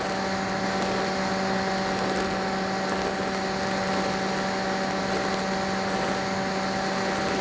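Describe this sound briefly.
Electric motor and propeller of an FPV aircraft heard through its onboard camera's microphone.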